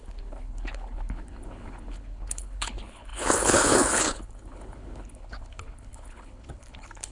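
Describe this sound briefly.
A person slurping noodles and chewing.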